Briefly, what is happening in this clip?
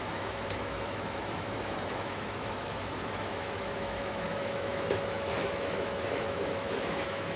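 Bosch BGS21X320 bagless canister vacuum cleaner running steadily: an even rushing motor noise with a faint steady whine, broken by a few brief knocks as it is used on a hard floor.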